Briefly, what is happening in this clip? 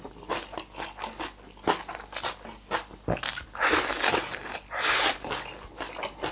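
Close-miked eating of spicy instant noodles: wet chewing and mouth smacks in quick succession, broken by several longer slurps of noodles, about four over the stretch.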